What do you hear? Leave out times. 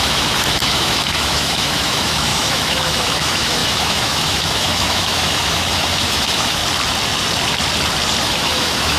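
Steady, even rushing noise, like running water.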